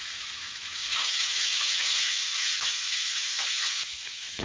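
Ginger-garlic paste and chopped vegetables sizzling in hot oil in a kadai, stirred with a steel ladle that scrapes and taps the pan. The sizzle swells about a second in, and a single sharper knock comes near the end.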